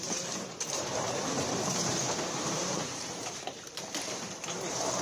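A steady mechanical running rattle, with a few sharp clicks about three and a half seconds in.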